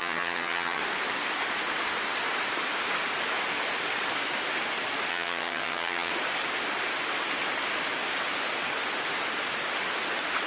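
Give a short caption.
Steady rushing of running water, an even hiss with no distinct events.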